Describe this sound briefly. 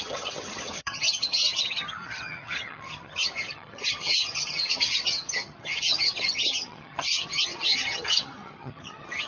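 Water running steadily from a bathtub tap and splashing into a glass bowl.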